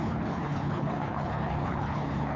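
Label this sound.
machinery engine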